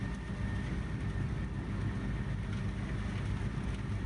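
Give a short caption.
Cappellotto Caprecy vacuum truck running steadily, its engine and vacuum system giving a constant low drone with a steady high tone over it.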